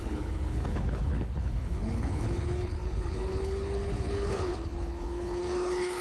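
Chevrolet Camaro SS's V8 exhaust running at highway speed alongside, its engine note climbing about one and a half seconds in and then holding steady, over heavy wind and road rumble.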